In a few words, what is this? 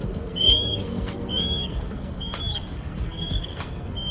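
bird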